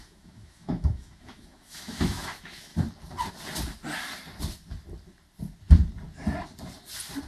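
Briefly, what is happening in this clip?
A person doing repeated backward shoulder rolls on a bare wooden floor: irregular dull thumps as the back and shoulders land, with swishes of a heavy cotton judo uniform.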